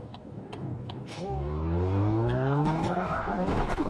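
A car engine revving hard, starting suddenly about one and a half seconds in with its pitch climbing steadily, then giving way to loud tire squeal and rough skidding noise as the car slides.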